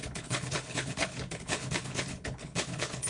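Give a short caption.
1892 Chicago No. 1 type-sleeve typewriter being typed on: runs of rapid key clacks broken by short pauses.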